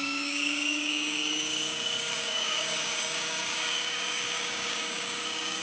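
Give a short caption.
Swift 16 RC helicopter spooling up.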